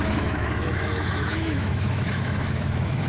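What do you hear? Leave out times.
Pakistan Railways GEU-40 diesel-electric locomotive passing close by.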